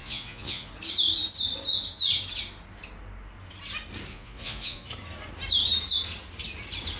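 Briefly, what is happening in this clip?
A mixed aviary flock of small finches, zebra finches and Java sparrows among them, chirping. The short, high calls overlap almost constantly.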